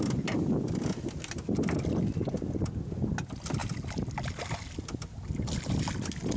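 Wind buffeting the GoPro headcam's microphone over river water lapping against a floating boat, with short sharp splashes scattered through.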